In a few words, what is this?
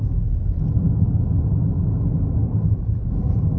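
rumble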